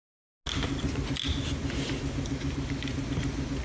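Silent at first, then faint clicks and light scraping of hands handling a small brushless servo motor's housing and its feedback circuit board, over a faint steady low hum.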